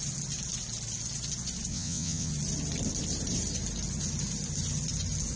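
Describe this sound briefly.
Heavy monsoon rain pouring onto gravel, desert shrubs and a concrete walk: a steady hiss of falling rain with splashing.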